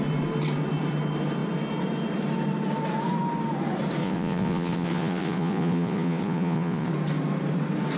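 Steady background hum and hiss, with a few faint clicks.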